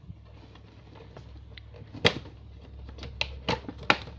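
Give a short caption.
Cardboard toy box being opened by hand and its clear plastic blister tray pulled out: scattered clicks and taps of cardboard flaps.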